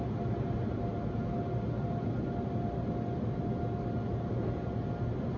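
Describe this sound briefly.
Seoul Subway Line 2 train running on above-ground track, heard from inside the car: a steady rumble of the wheels on the rails with a steady whine over it.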